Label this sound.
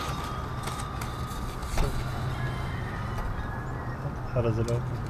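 handling noise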